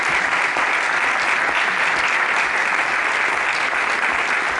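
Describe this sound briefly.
Audience applauding steadily, many hands clapping in a long, unbroken ovation.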